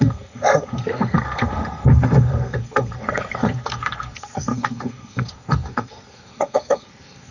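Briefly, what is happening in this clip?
Irregular knocks and thumps against a small wooden boat.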